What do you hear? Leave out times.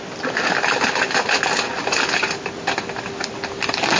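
Clear plastic bags of model kit parts being handled, crinkling and rustling with many small rapid clicks.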